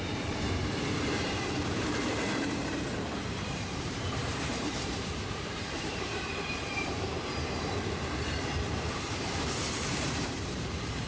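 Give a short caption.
Double-stack intermodal freight cars rolling past at speed: a steady rumble of steel wheels on the rails with clickety-clack over the rail joints.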